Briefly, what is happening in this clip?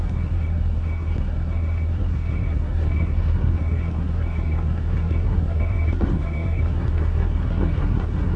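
Mini excavator's diesel engine running steadily while its travel alarm beeps at a regular pace as the machine tracks along with the blade down, pushing dirt to grade.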